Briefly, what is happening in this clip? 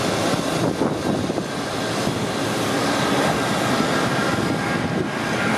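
Boeing 757-200 freighter's twin Pratt & Whitney PW2040 turbofans at takeoff thrust through the takeoff roll and lift-off.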